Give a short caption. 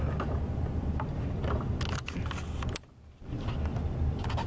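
A stiff mesh sheet is being handled and bent into a cone, giving scattered light clicks and crackles over a steady low hum.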